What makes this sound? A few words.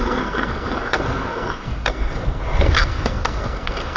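skateboard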